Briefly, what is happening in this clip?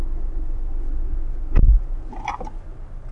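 Ford Escape's power liftgate closing, heard from inside the cabin: a steady motor hum.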